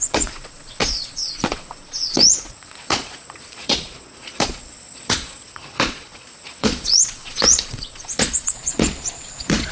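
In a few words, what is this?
digging tool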